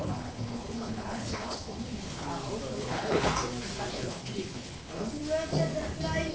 köln, maastrichter str., king wah - chicken canton style, hassle
22.04.2009 19:45 chicken kanton style. the owner argues with his son.